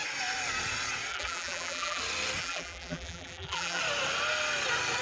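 Cordless circular saw cutting through OSB roof sheathing in two passes, each a few seconds long, with a short pause about two and a half seconds in. The motor's pitch wavers as the blade loads in the wood.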